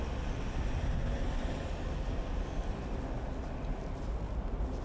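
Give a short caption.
Town-centre street traffic.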